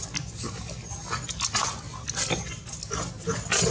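A macaque chewing food: irregular short crunching clicks, the loudest near the end.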